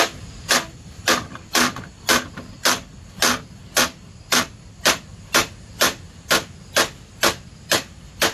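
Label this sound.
bamboo chopping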